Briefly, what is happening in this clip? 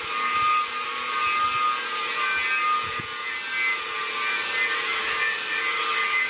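Angle grinder with a knotted wire wheel scouring old paint off a steel smoker tank.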